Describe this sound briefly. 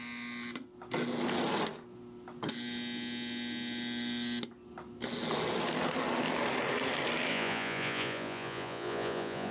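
O gauge model trolley running on three-rail track.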